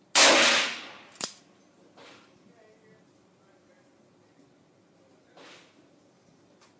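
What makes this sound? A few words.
revolver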